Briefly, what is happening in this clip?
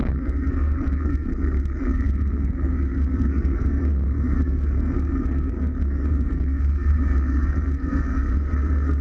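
Steady rush of wind buffeting a bike-mounted camera's microphone on a fast downhill descent, with a heavy low rumble.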